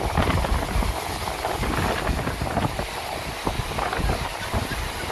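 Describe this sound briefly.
Wind buffeting the microphone, an uneven low rumble, with faint scattered ticks over it.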